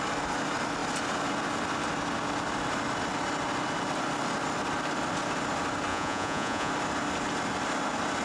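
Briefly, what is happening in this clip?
Volvo L150H wheel loader's diesel engine running steadily, an even, unbroken engine drone.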